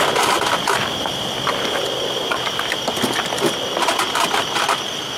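Steady high-pitched insect chorus over a quiet desert evening, with scattered sharp clicks and knocks of gear being handled: one about half a second in and a cluster around three and a half to four and a half seconds in.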